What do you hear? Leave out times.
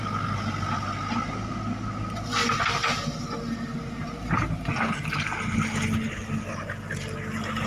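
SANY hydraulic excavator's diesel engine running steadily while its bucket digs through wet, sloppy mud, with scattered clanks and knocks of the bucket and the squelch of the mud.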